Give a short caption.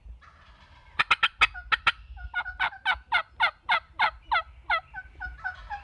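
Turkey yelping.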